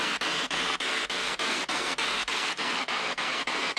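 Spirit box sweeping through radio frequencies: steady loud static chopped by short gaps about four times a second as it jumps from channel to channel.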